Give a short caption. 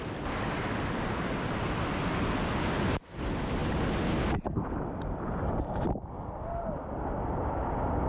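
Loud rushing and splashing of whitewater rapids around a kayak, heard close on an action camera's microphone.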